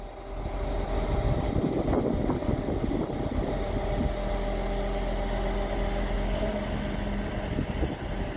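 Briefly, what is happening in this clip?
Scania G490 truck's 13-litre inline-six diesel running steadily, powering the hydraulics of the Fassi F990 loader crane while its boom telescopes out.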